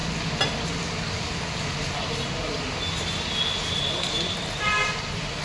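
Steady background traffic rumble, with a sharp knock just under half a second in and a brief horn toot about four and a half seconds in.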